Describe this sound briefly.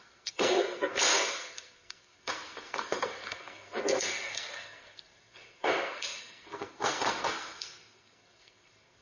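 Pliers and locking pliers clacking and scraping against a plastic cable gland, dry box and worktable while the gland's outer nut is tightened and the tools are swapped.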